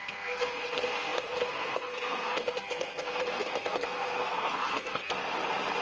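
Hand-held immersion blender running in a tall beaker, blending a thick salad dressing of oil, cottage cheese and mustard. It dips briefly at the start, then runs with a steady whir.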